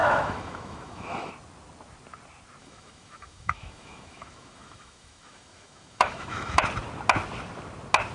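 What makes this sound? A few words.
hammering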